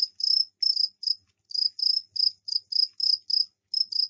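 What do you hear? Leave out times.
Male two-spotted crickets chirping: a run of short, high chirps from several insects, made by rubbing the forewings together as a mating call to females.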